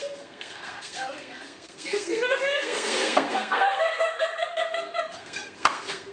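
Young women laughing and crying out in drawn-out vocal sounds, with a sharp smack near the end.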